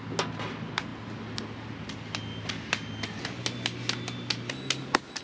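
Steel utensils clinking and knocking at a food stall: a rapid, irregular run of sharp clicks, some with a short metallic ring, coming faster toward the end over a steady low hum.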